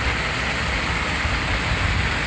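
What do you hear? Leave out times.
Steady rain-like splashing of a pond fountain's falling spray, an even hiss that holds level throughout.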